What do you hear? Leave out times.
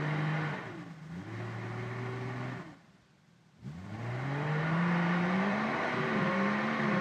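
Off-road 4x4's engine revving hard in mud, its pitch climbing and dropping back again and again.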